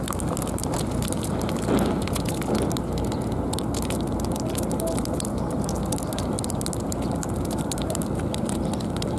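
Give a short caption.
Small fish flopping on a concrete pier, a string of irregular light slaps and taps, over a steady low background noise.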